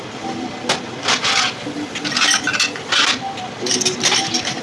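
Bar-work handling noise: a glass and bar tools knocked and scraped on a steel counter, several short knocks and scrapes with the loudest two near the middle, over a steady room hum.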